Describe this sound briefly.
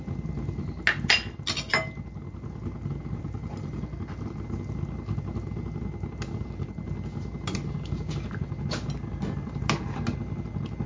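Pot of pork rib and corn broth boiling on the stove with a steady low rumble, and a few sharp clinks and knocks of a utensil and lid against the pot.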